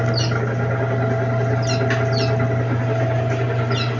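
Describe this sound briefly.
Chick inside an egg incubator peeping.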